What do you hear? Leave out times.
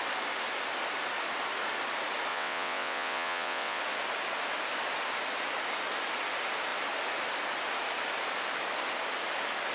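Steady rush of fast-flowing mountain water, an even hiss with no breaks.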